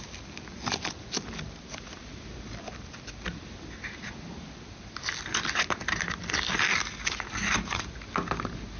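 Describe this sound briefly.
Glossy slime being worked by hand, peeled out of its tub and stretched, giving runs of many sharp sticky clicks and crackles with quieter spells between.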